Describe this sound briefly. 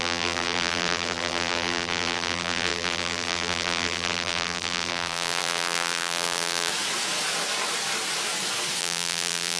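Water spraying from a hose onto a soaked rug, a steady loud hiss and splash: the first rinse that flushes out loose dry soil and saturates the rug before scrubbing.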